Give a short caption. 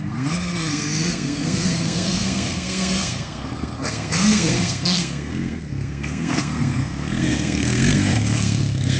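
Off-road engines, a quad ATV and dirt bikes on a dirt motocross track, revving up and down as they ride.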